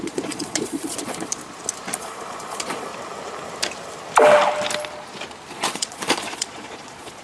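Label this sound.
thermite reaction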